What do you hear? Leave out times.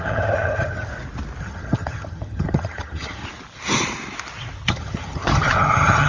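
Footsteps of a hiker walking on a dirt trail covered in fallen leaves, with irregular shuffling and crunching.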